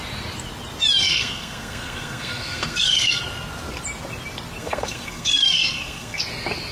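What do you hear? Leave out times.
Blue jay calling.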